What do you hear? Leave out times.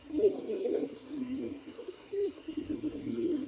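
Black Lahori pigeons cooing over and over in low, rolling phrases, the courtship cooing of a breeding pair.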